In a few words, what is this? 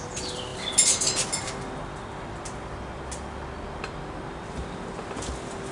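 parrot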